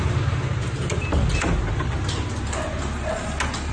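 Push-pull handle and latch of a Locpro fingerprint door lock on a wooden door clicking as the door is handled and shut: two sharp clicks about two seconds apart, over a steady low hum.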